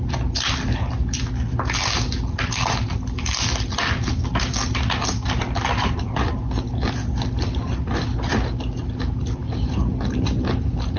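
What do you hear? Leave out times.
A stuffed hard-shell taco with ground meat, cheese and lettuce being bitten and chewed, giving a string of sharp crunches of the crisp shell.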